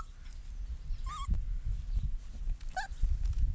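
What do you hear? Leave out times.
Labradoodle puppies whimpering: a few short, high, wavering yips.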